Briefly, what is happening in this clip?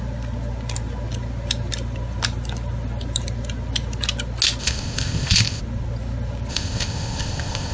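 Scattered clicks and taps of a smartphone being handled and set down on a silicone repair mat, over a steady low hum.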